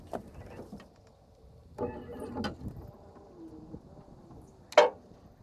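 Fishing gear being handled: scattered clicks and knocks, a louder creaking rattle about two seconds in, and one sharp knock about five seconds in.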